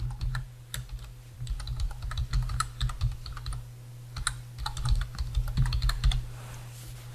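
Typing on a computer keyboard: runs of quick keystroke clicks in several bunches with short pauses between them.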